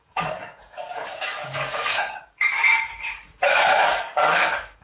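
Dishes and utensils clattering as household things are handled and packed: a run of sharp clanks and rattles, one or two a second.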